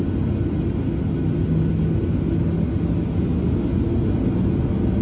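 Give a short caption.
Boeing 737-900ER's CFM56-7B jet engines heard from inside the cabin over the wing.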